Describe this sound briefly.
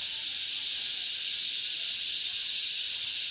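Cicadas singing in chorus.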